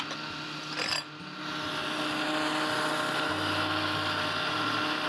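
Countertop blender motor running, puréeing cooked yam, orange juice, cocoa, sugar and plant milk into a smooth chocolate cream. Its level dips briefly about a second in, then it runs on louder and steady.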